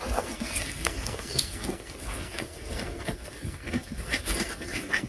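Light rustling and soft irregular knocks of animals shuffling about on a straw-covered barn floor.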